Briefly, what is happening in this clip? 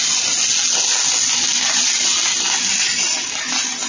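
Sliced onions, curry leaves, green chillies, ginger and garlic sizzling steadily in hot coconut oil in a nonstick frying pan, with light scrapes and taps of a wooden spatula as they are stirred.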